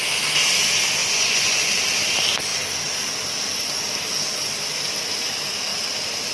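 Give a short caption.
Marinated paneer tikka skewers sizzling on a hot dosa tawa: a steady frying hiss.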